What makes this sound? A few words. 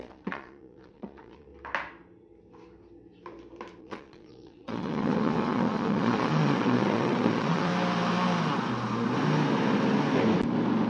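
blender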